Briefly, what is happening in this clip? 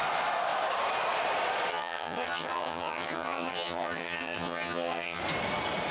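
Ice hockey arena sound: a steady crowd din of many voices, with scattered sharp knocks of sticks on the puck and of players hitting the boards.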